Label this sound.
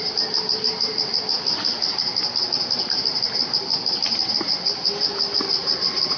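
insects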